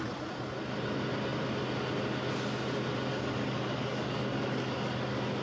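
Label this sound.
truck engine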